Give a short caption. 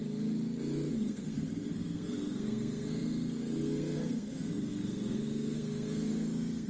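Aprilia 660 parallel-twin motorcycle engine through a ZIIV Project aftermarket exhaust, running on a roller dyno. The revs rise and fall several times.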